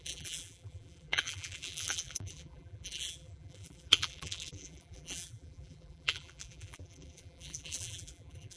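Whole roasted coffee beans poured and then spooned into a small ceramic bowl, faintly rattling and clinking in several short bursts, with one sharp click about four seconds in.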